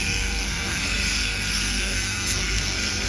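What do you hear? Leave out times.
Cordless electric hair trimmer buzzing steadily as it cuts close on the side of the head for a fade, with a couple of short clicks along the way.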